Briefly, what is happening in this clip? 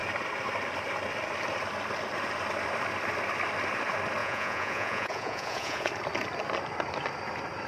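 Shallow stream water running steadily.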